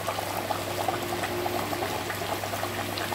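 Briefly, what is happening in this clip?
A potato-stuffed kachori deep-frying in hot oil in a kadai over high heat. The oil bubbles and crackles steadily, with many small pops.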